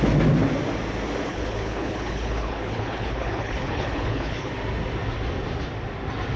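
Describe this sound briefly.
GO Transit diesel-hauled bilevel commuter train passing: a steady low engine drone with wheels rolling and clacking over the rails.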